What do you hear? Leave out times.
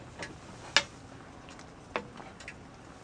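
A pot of stew boiling, bubbling steadily.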